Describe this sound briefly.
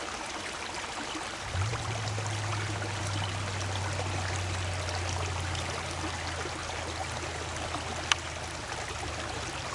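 Shallow stream running over rocks, a steady rush of water.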